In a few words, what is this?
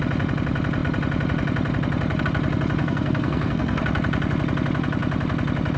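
tractor engine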